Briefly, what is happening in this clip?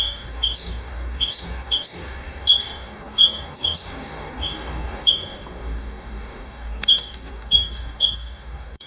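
European goldfinch singing.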